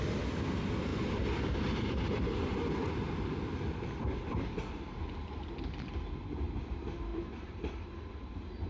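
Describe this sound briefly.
BLS RABe 515 'Mutz' double-deck electric multiple unit pulling away and passing.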